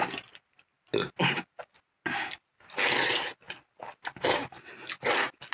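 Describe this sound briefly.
Close-up mouth sounds of eating: irregular crunching bites and chewing of soaked rice with a crisp fried side dish.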